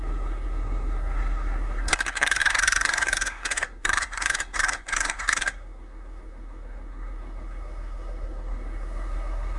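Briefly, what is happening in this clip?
Steady low machine hum with camera-handling rubs and scrapes.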